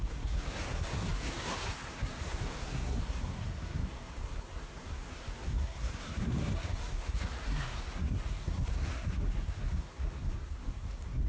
Leof. Kon/nou Karamanli, Voula, Greece - Voula beach on a windy day
Beach recorded for a course project. The audio is unedited except for fade in and fade out.
Αποκεντρωμένη Διοίκηση Αττικής, Ελλάς, 2 November 2021, 16:00